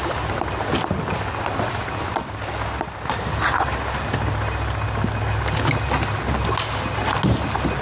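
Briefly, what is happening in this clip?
Creek water lapping against a kayak hull while it sits near the bank.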